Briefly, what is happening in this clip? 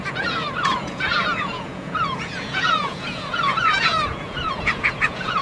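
Breeding colony of gulls calling: a steady chorus of many short, overlapping calls, each quickly rising and falling in pitch.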